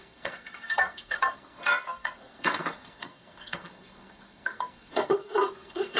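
Ceramic pet fountain parts clinking and knocking as they are handled and the ceramic top with its faucet spout is set back onto the bowl: a string of sharp clinks with short ringing, the loudest ones near the end.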